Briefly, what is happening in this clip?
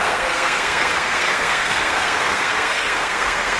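Audience applauding as the school percussion ensemble's last note dies away.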